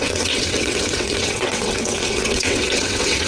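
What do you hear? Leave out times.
A fast stream of filtered water squeezed out of a Katadyn BeFree soft-flask filter, pouring and splashing into an empty plastic tub.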